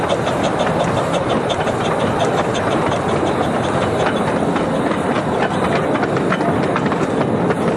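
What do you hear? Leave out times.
Miniature steam railway train running, a steady rushing noise with faint fast ticking.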